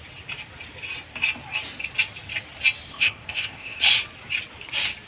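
A run of short sharp clicks and taps, roughly three a second, starting about a second in, over a low steady hum; typical of tools or hands working on parts in a car's engine bay.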